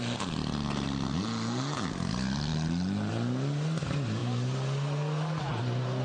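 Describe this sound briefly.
Mitsubishi Lancer Evolution rally car's turbocharged four-cylinder engine revving hard through a hairpin, its pitch dropping and climbing again several times as the throttle is worked.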